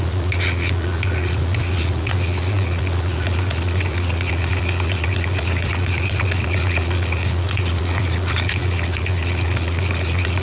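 Wooden craft stick stirring white acrylic paint and water in a small plastic cup: faint scraping and light ticks against the cup, over a steady low hum.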